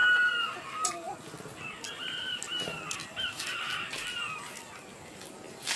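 Rooster crowing twice, each a long drawn-out call, over faint clicks of hands eating; a short burst of noise near the end.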